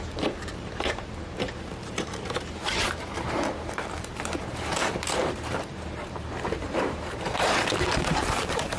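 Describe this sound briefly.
Hands opening a paperboard snack box and pulling out foil-lined chip bags.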